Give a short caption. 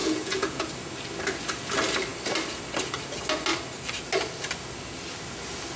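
Chunks of cut fruit dropping from a small bowl into a plastic blender jar.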